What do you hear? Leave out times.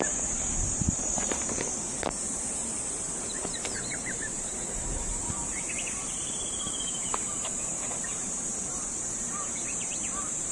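A steady high-pitched chorus of insects.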